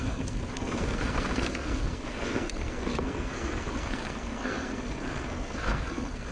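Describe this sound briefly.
Mountain bike being ridden along a dirt trail.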